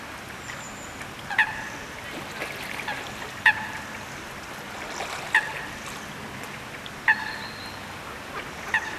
Seneffe, Belgium - Very quiet ambiance at the canal
Near an old and disused canal, birds are searching food in the water : Common Moorhen, Eurasian Coot, Mallard, unhappy geese. Ambiance is very very quiet during the winter beginning.